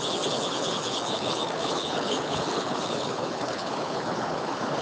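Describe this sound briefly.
Trout-stream water running steadily.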